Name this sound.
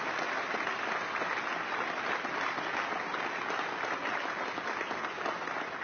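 applause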